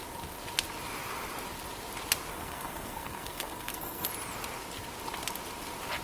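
Brush pile of broken branches burning, with a faint steady hiss and occasional sharp pops, two of them distinct about a second and a half apart.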